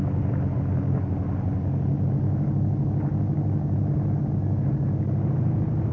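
A boat's engine running steadily with a low, even drone.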